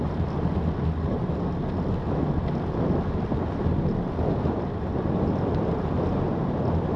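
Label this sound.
wind noise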